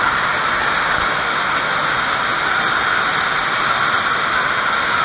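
Steady rushing din of an indoor water park, with water pouring and spraying from a play structure.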